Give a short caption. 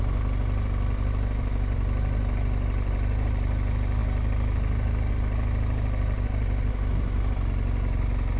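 2016 BMW R1200GS Adventure's boxer-twin engine running steadily at low road speed, picked up by a helmet chin-bar microphone.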